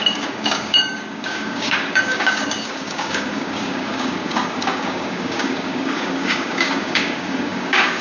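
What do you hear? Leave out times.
Blacksmith's hand hammer striking a steel bar held in a vise, in irregular blows, some leaving a short metallic ring.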